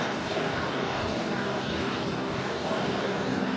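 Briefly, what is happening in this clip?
Steady, loud drone of engines with no break.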